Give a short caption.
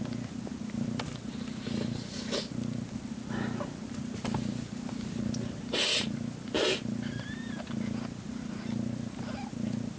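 Long-haired calico mother cat purring steadily and close up while her newborn kittens nurse.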